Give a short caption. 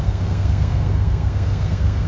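Wind buffeting the microphone and water rushing past aboard a moving tour boat, a steady low rumble.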